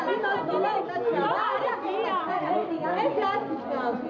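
Crowd chatter: several journalists and uniformed guards talking over one another at once, in a large room.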